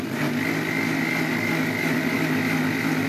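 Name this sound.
blender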